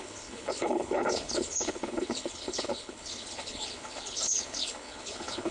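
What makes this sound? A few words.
kite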